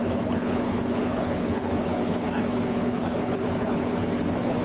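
Cruise boat's engine running steadily: an even low hum over a constant rushing noise.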